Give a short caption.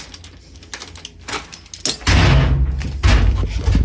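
Light metallic clicks and taps as a copper-pipe flaring bar is handled and fitted onto the pipe.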